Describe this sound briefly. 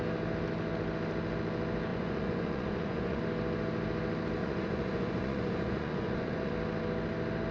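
Engine of heavy farm or earthmoving machinery running steadily at a constant speed, an unchanging hum over a low rumble.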